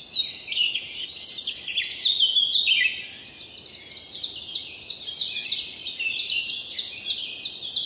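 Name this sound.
songbird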